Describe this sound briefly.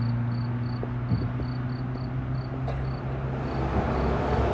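Road traffic passing: an engine hum that slowly drops in pitch.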